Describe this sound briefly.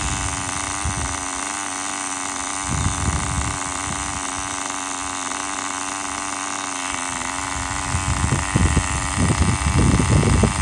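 Small nitro glow engine of a 1/10 Tamiya Raikiri RC car idling steadily with a high, even buzz.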